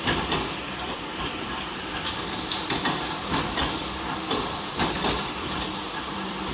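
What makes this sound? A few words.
punch press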